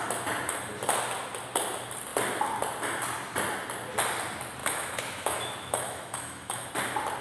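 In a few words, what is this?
table tennis ball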